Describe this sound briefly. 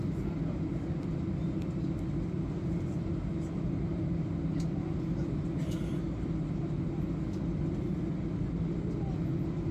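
Airbus A320-232's IAE V2500 turbofan engines at taxi power heard inside the cabin: a steady low rumble as the airliner taxis. Two brief faint tones.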